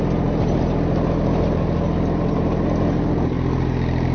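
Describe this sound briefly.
Massey Ferguson 1035 DI tractor's three-cylinder diesel engine running steadily under load at about 1700–1800 RPM while it drives a 6-foot Shaktiman rotavator tilling soil through the PTO shaft.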